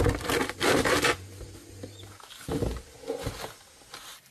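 Wet mortar sliding and slopping out of a rubber tub, scraping against the tub, followed by a few shorter scrapes.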